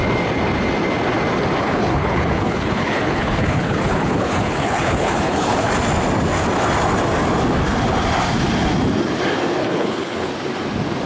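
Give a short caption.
Boeing 737-300's CFM56 jet engines on final approach.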